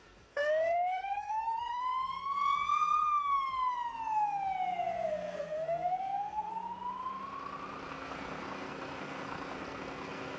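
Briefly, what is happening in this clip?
Fire engine sirens: a wailing siren glides slowly up, down and up again in pitch.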